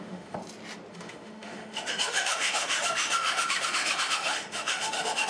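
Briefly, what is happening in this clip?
An angle grinder is set down on the wooden bench with a sharp knock.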